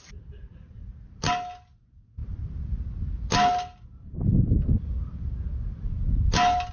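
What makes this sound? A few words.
air rifle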